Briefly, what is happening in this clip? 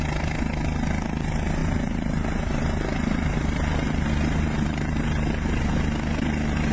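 A Eurocopter EC145 helicopter's rotor and twin turboshaft engines run loud and steady with a constant droning hum as it closes in and hovers just beside the slope.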